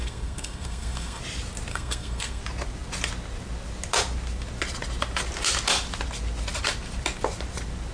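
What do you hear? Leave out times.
Scattered clicks and light taps of small computer parts and tools being handled on a workbench.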